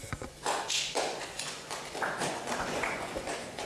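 Scattered light taps, knocks and rustles of a handheld microphone being handled and passed from one person to another, quiet throughout, the sharpest rustle about a second in.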